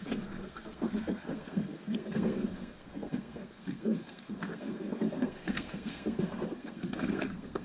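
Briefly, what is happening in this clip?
Small waves lapping and slapping irregularly against the hull of a small 21-foot pilothouse boat as it drifts.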